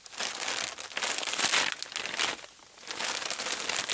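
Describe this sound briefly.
Plastic wrapping of a packaged shirt crinkling faintly and irregularly as it is handled.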